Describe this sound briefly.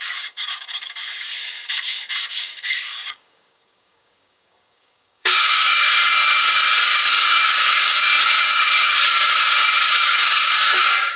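Milling machine cutting a zigzag oil-groove pattern into a lathe saddle with a small ball end mill under flowing coolant: a steady, high hissing run with a few held tones.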